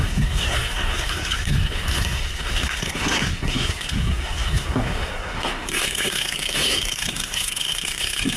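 Mountain bike being ridden over a path: its parts rattle and click unevenly over a steady low rumble.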